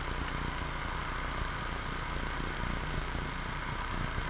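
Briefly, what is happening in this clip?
Steady hiss and low electrical hum from a trail camera's built-in microphone.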